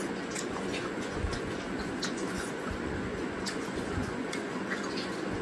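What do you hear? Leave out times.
Close-miked eating: chewing and fingers working curry on a plastic plate, with many soft, wet clicks and smacks scattered through. A steady low hum runs underneath.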